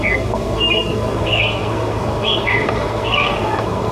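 A bird calling: a series of about six short, high chirps, each a quick down-slurred note, coming a little under a second apart over a steady low hum.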